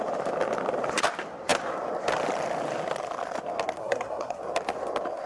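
Skateboard wheels rolling steadily over concrete and brick paving, with scattered sharp clacks. The rolling fades near the end.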